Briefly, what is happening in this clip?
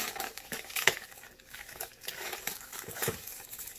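Plastic shrink wrap crinkling and tearing as it is peeled off a cardboard trading card box, in irregular spells with a few sharp taps as the box is handled.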